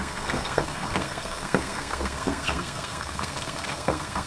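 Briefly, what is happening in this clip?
A saucepan of sliced peppers and onions at a rolling boil, bubbling steadily with many short pops, while a wooden spoon stirs through it.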